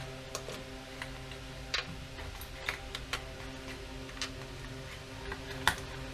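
Irregular clicks and taps of small plastic action-camera mounts and accessories being picked out of a cardboard box and set down on a wooden table, the sharpest click about five and a half seconds in.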